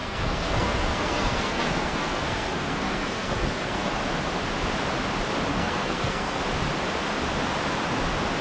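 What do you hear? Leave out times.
Steady rush of Slippery Rock Creek's white water, an even hiss with no pauses, and a few brief knocks.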